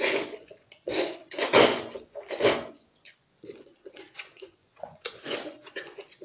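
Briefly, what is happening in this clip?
A person eating soupy instant noodles off a fork: repeated wet slurps and chewing, with a few longer, louder slurps.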